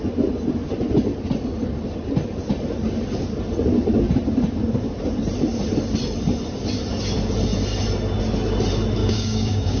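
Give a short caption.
Passenger coaches of a train passing close by on the next track, wheels clattering steadily over rail joints.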